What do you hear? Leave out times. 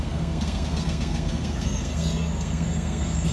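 Kenworth W900L semi truck's diesel engine running steadily at cruising speed, heard inside the cab.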